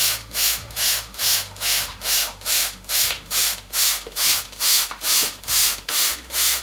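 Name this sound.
spray bottle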